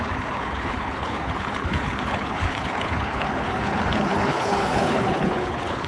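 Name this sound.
wind noise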